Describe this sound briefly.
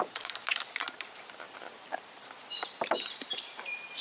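Songbirds singing in the riverside trees.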